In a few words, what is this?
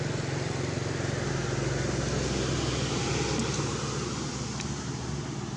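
engine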